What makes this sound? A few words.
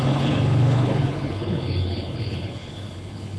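rooster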